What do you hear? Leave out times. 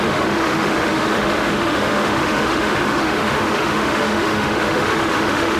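Personal watercraft engine running at speed, loud and steady, under the hiss of rushing water and wind on the craft-mounted camera.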